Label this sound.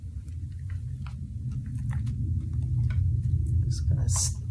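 paper rubbing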